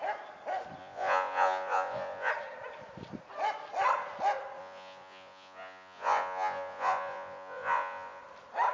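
Dogs barking and yelping, several quick barks at a time with short pauses between the runs.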